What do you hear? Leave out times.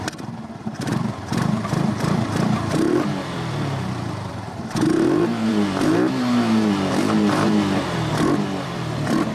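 TVS Sport motorcycle's single-cylinder four-stroke engine, breathing through a K&N-style open cone air filter, idling steadily.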